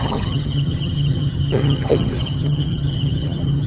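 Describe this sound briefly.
Night insects, crickets among them, chirping steadily: runs of short, quickly repeated chirps over a constant high-pitched buzz.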